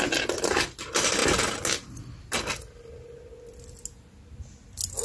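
Metal costume jewelry clinking and rattling as pieces are picked out of a heap on a wooden tabletop: a dense run of clatter over the first two seconds, then a few more clinks near the end.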